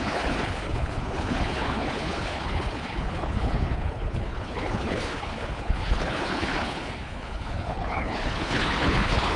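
Small waves washing up and running back on a sandy shore, swelling and easing every second or two, with wind rumbling on the microphone.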